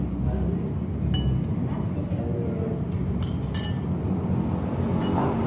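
Metal spoon clinking against a porcelain soup bowl while eating: a handful of short, sharp clinks, in pairs about half a second in and again just past the middle.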